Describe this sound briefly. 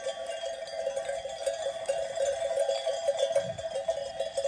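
Many sheep bells of a flock jingling and clanging together without a break, a dense, steady ringing.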